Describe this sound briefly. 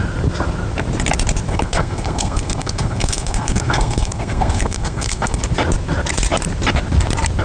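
Hand ratchet clicking in short runs, with light metal clinks, as the sump extension's bolts are tightened one after another in a crosswise pattern.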